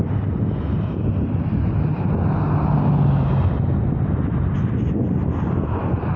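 Road traffic passing, with wind rumbling on the phone's microphone: a car and a pickup truck go by, loudest about two and a half seconds in.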